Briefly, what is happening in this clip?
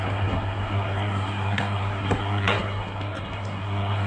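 Scattered clicks and taps of the parts of a BMB LS-03 Optimus Prime transforming figure being moved and snapped into place by hand.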